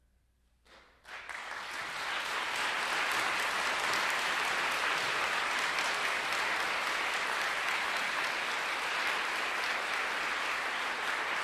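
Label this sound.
applause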